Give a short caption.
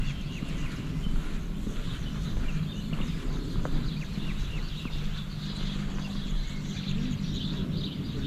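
Outdoor ambience: scattered short bird chirps over a low, unevenly fluctuating rumble.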